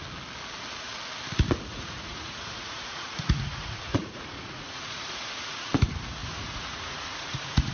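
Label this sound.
fireworks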